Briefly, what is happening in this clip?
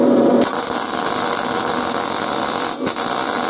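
MIG welding arc on steel, a steady crackling buzz through long runs of welding.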